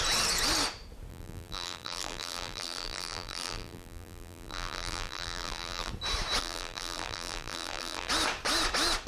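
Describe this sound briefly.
Electric drill with a quarter-inch bit drilling out the rivets that hold a shift-linkage bushing.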